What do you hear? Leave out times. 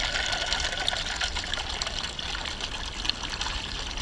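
Water poured from two plastic bottles at once into a small bucket of ice cubes, splashing and trickling over the ice.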